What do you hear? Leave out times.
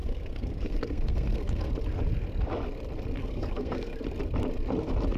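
Mountain bike riding over a rough trail: a steady low rumble with frequent short clicks and rattles.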